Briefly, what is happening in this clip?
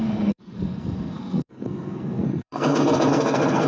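SEAT saloon's engine revved hard, heard in short edited bits.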